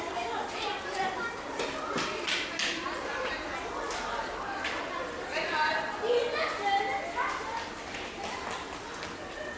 recorded june 28th, 2008, around 10 p. m.
project: "hasenbrot - a private sound diary"
Mannheim, Germany